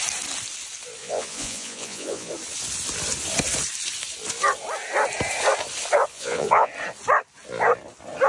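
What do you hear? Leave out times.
Dry cane stalks crackling and rustling as someone pushes through them.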